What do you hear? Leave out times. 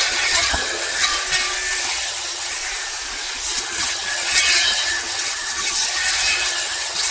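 Greenworks 40V cordless brush cutter running steadily while cutting tall grass and weeds. Its electric motor gives a high whine that wavers slightly with the load, over a constant swishing hiss from the cutting head, and there are a few short ticks.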